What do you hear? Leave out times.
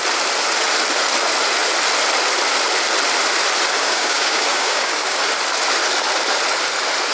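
Mountain river rapids rushing over rocks in whitewater pocket water.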